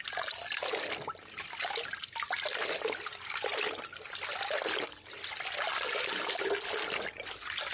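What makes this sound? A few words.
water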